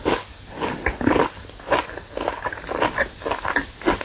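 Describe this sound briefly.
Close-miked mouth chewing a small milk-chocolate egg with bits of hazelnut in it.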